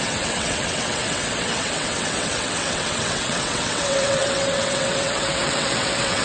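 Steady rushing roar of Shifen Waterfall's water pouring over a wide rock ledge. A single steady tone joins about halfway through.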